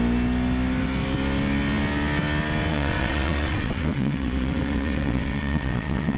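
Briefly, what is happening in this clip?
KTM Duke 390's single-cylinder engine accelerating.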